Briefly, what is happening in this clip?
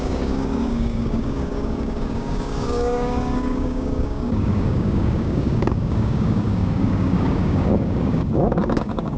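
Motorcycle engine running while riding.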